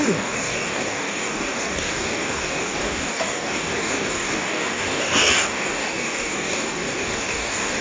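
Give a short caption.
River water flowing steadily over a rocky bank as an even rushing hiss.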